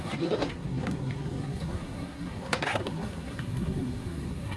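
Wind rumbling on the microphone, with loose sailcloth flapping and a few sharp knocks from the rigging, the loudest about three seconds in.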